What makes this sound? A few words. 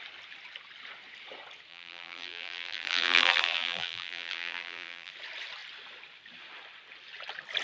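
waves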